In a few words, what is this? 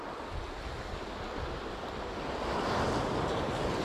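sea waves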